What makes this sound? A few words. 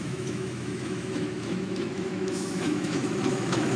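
diesel locomotive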